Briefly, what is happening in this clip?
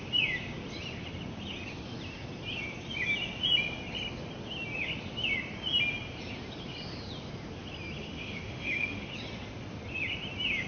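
Early dawn chorus: many birds singing over one another in short chirping, sliding phrases, over a steady background hiss.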